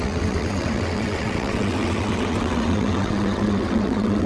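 Diesel engine of a Terex AC250-1 mobile crane idling steadily with a constant hum, its power take-off engaged to drive the outrigger hydraulics.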